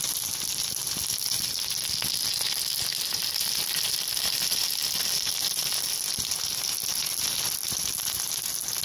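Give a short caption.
Panko-and-Parmesan-crusted chicken tenderloins frying in hot oil in a pan.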